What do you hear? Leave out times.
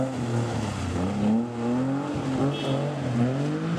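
A BMW E30 rally car's engine revving hard, its pitch climbing and dropping several times through gear changes as it drives through a gravel corner.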